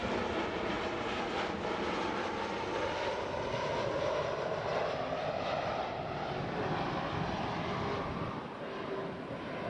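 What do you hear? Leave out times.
Boeing 737-800 jet airliner on final approach with its landing gear down.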